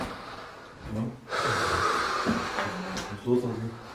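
A person breathing out hard close to the microphone: one long breathy rush lasting about a second and a half, starting about one and a half seconds in, with brief low voices before and after it.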